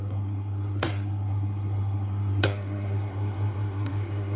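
Fresh box fan running on a UPS's battery power with a slight steady buzz. Three sharp clicks, about a second and a half apart, come from its push-button switches being pressed.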